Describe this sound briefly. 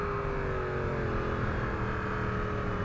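Motorcycle engine under way.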